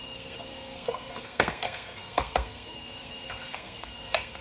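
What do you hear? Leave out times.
Scattered clicks and knocks from hands handling a 3D-printed plastic enclosure and plugging a cable into its circuit boards: about seven sharp handling sounds spread through the stretch, over a faint steady high tone.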